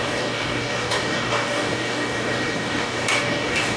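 A few light plastic clicks and taps from a GoPro arm mount being fitted onto the top of a helmet, the sharpest about three seconds in, over steady room tone.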